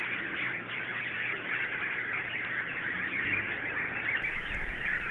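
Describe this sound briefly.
A dense, continuous chatter of squawking bird calls.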